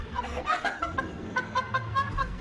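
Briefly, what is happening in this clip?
A young woman laughing hard, a long run of quick, high-pitched 'ha's.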